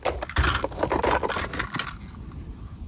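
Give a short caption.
Toy cars and trucks knocking, clattering and scraping as they are picked up and set down on a wooden tabletop and dropped into a wicker basket, in short scattered bursts with quiet gaps between.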